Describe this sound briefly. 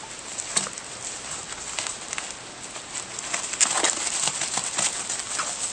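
Chihuahua puppies' paws scrabbling and skittering on a crinkly disposable puppy pad as they wrestle: scattered light scratches, ticks and crinkles.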